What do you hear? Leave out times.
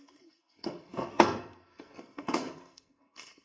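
Steel chisel bits in plastic sleeves being handled and knocked against a plastic tool case: a few irregular clatters and scrapes.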